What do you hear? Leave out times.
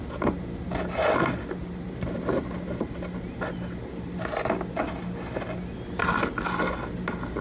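Sandwich cookies being slid across and stacked on a wooden tabletop by hand: short, irregular scrapes and light clicks, about eight of them, over a faint steady hum.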